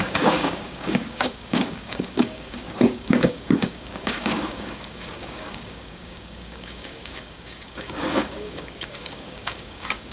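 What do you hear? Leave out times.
Sticky slime being kneaded and stretched by hand as clay is worked into it.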